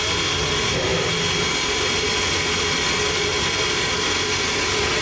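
Queensland Rail C16 class steam locomotive C16 106 standing in steam, giving off a steady, loud hiss of escaping steam with a constant high tone in it.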